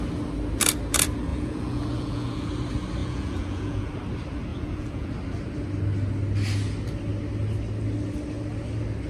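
A vehicle engine idling with a steady low hum. Two sharp clicks come about half a second in.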